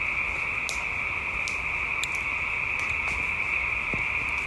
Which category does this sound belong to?
Soundscapes > Nature